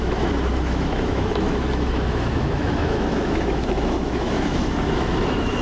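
Steady riding noise from a moving scooter: wind on the microphone and the engine's low drone, unchanging throughout.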